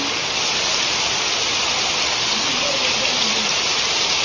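Heavy rain pouring steadily onto a waterlogged road: a dense, even hiss of falling and splashing rain.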